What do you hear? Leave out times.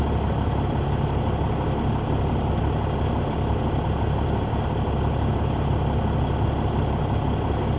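Interior sound of a 2004 Neoplan AN459 articulated transit bus with its Caterpillar C9 ACERT diesel, heard from the rear seats. The engine runs steadily at an even level.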